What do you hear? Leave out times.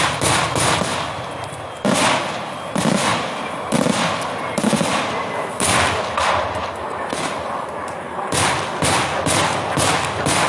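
Daytime aerial fireworks going off.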